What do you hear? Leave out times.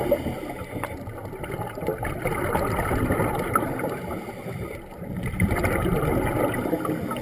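Muffled underwater water noise picked up by a camera in a waterproof housing as a diver swims.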